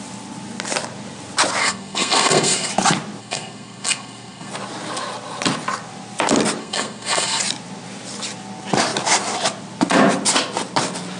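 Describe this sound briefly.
Irregular clicks, taps and rustles of test leads and needle-probe contacts being handled in a foam-lined plastic case, with a faint steady hum underneath.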